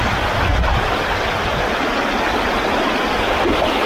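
Small stream flowing, a steady rush of water, with a brief low thud about a second in.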